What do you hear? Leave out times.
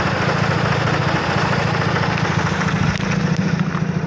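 Mazda RX-8's 13B Renesis two-rotor rotary engine idling steadily.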